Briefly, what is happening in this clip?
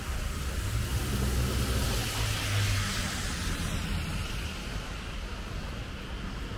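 Road traffic on a wet street: a steady low engine rumble.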